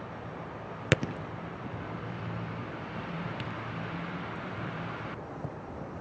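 A single sharp smack about a second in, over a steady low engine hum that cuts off suddenly near the end.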